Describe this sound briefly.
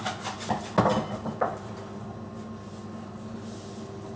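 Steady mechanical hum with several bursts of knocking and clattering as things are handled.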